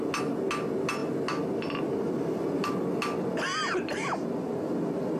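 Hand hammer striking a white-hot, freshly forge-welded bar on the anvil: about nine quick blows, roughly three a second, each with a short anvil ring, refining a faggot weld to make sure it has taken. The blows stop a little before three and a half seconds in, over a steady background roar.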